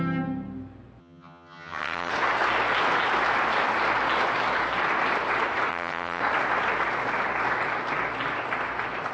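A cello's last bowed notes fade away, then the congregation applauds steadily from about two seconds in.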